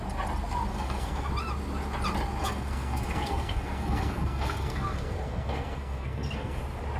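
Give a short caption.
Crawler bulldozers working: diesel engines running steadily under load, with the clank and rattle of steel tracks and scattered sharp knocks.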